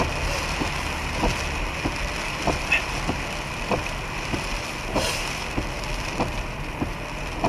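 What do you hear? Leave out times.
Heard from inside a car driving in heavy rain and wind: a steady wash of rain and wet-road tyre noise over a low hum, with frequent irregular ticks.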